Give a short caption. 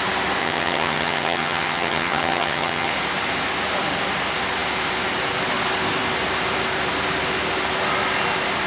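Industrial machinery running steadily: a loud, even rushing noise with a thin high whine over it, unchanging throughout.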